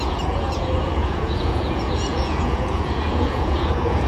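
Railway station platform ambience: a steady low rumble and hum with the murmur of a distant crowd, and a few short high chirps near the start and again about two seconds in.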